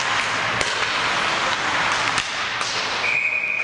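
Ice hockey rink noise with a few sharp knocks of play, then a referee's whistle blown as one long, steady, shrill tone starting about three seconds in.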